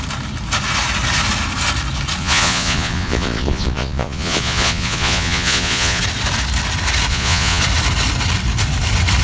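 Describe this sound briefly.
Rustling and handling noise of a phone being moved around, with scattered small clicks and knocks over a steady low rumble.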